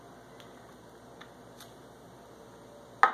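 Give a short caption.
Someone drinking soda from a glass bottle: a few faint ticks.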